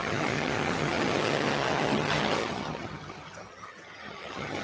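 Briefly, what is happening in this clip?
Sea waves surging and washing back: a rushing swell that builds to a peak and fades.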